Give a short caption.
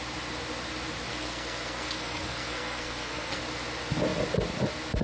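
Steady hum of equipment and fans behind an open comms microphone.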